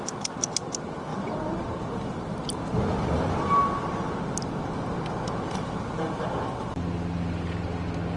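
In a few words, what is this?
engine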